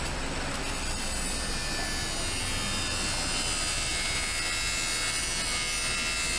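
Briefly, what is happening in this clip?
Trailer sound-design drone: a steady hissing, buzzing noise that swells slowly.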